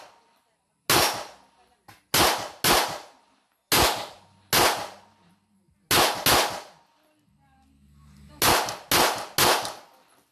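Pistol fired about eleven times at competition pace: some shots in quick pairs about half a second apart and one run of three, with pauses of one to two seconds between groups. Each shot is sharp and rings out briefly.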